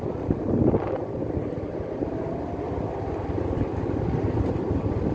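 Motorbike engine running at riding speed, with wind rushing over the microphone.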